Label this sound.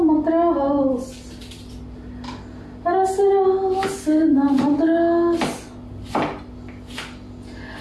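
woman singing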